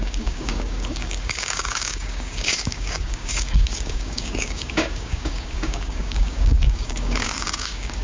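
Kitten chewing a small fish close up: irregular crunching and crackling bites, some louder than others.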